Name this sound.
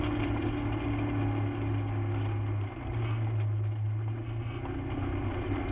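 ATV engine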